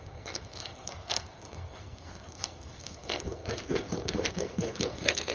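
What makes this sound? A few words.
bird footsteps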